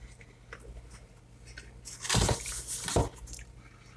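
Cardboard frozen-pizza box being handled and picked up: a rough scraping rustle a little past two seconds in, ending in a sharp knock.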